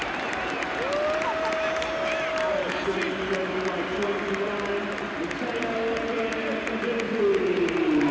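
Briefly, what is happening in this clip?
Large football stadium crowd chanting and applauding.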